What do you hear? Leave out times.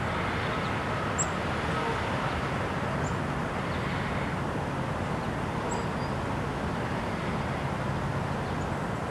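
Steady outdoor background noise with a low rumbling hum, and a few faint short high bird chirps scattered through it.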